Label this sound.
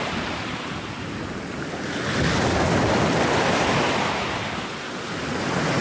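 ocean waves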